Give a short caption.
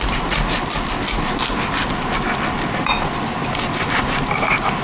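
Toasted sourdough crust crackling and crunching as a sauce-laden steak sandwich is squeezed and torn apart by hand.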